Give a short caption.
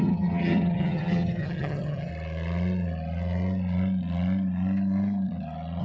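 Off-road 4x4's engine running under load as the vehicle crawls through undergrowth, its pitch rising and falling with the throttle.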